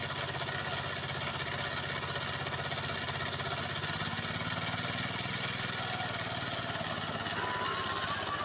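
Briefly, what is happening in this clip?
Single-cylinder diesel power tiller running steadily and working hard under load, pulling a loaded trolley through mud.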